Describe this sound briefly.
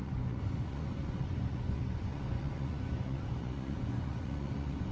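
Steady jet engine drone and airflow heard inside the cabin of a Boeing 757-300 during its climb after takeoff: a loud low rumble with a few steady whining tones over it.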